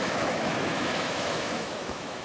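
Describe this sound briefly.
Sea surf breaking and washing up a sandy shore.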